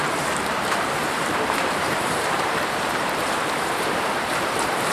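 Steady splashing of water polo players swimming hard across the pool, an even wash of water noise.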